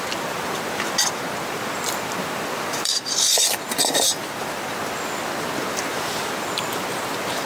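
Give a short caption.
Metal spoon and small metal camping pot clinking.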